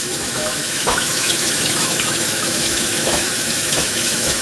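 Kitchen faucet running into a stainless steel sink, the stream splashing over a lemon cucumber and hands as it is scrubbed clean. The rush of water is steady, with a couple of faint knocks.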